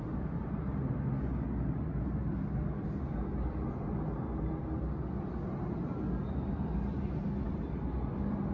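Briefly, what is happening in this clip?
Deep, steady rumbling roar from a video-art installation's soundtrack, played loud in the hall.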